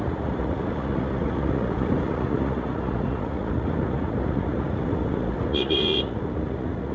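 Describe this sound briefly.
Steady rush of road, wind and engine noise while riding a motorcycle on a highway.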